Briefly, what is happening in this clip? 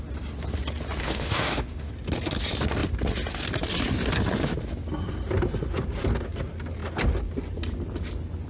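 Paper and small objects being rustled and handled, with irregular crinkling and clicks over a low steady hum, as of someone searching for a vehicle's registration.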